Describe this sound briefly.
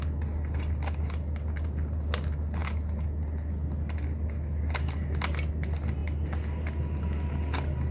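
Plastic Rubik's Cube being turned by hand: irregular clicks and clacks as its layers are twisted, over a steady low hum.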